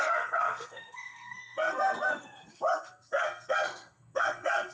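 Domestic animal calling over and over: loud short calls in quick groups of two or three, with a fainter drawn-out call about a second in.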